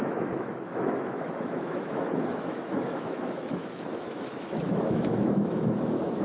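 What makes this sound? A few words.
thunder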